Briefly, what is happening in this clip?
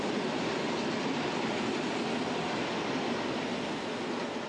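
SNCB class 62 diesel locomotive, with its EMD two-stroke V12 engine, passing with a rake of passenger coaches: a loud, steady mix of engine running and wheel-on-rail noise.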